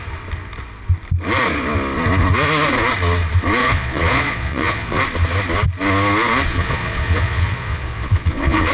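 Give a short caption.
Kawasaki dirt bike engine revving hard.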